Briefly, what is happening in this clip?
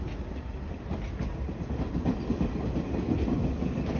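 New York City subway trains approaching on two tracks and passing close by, the nearer one a B train of R68 cars. The wheels rumble and clatter steadily over the rail joints, growing louder through the whole stretch.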